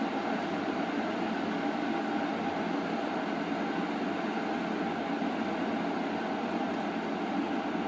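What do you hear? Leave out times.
Beko electric kettle at the boil: a steady rush of bubbling water, the kettle still switched on and heating.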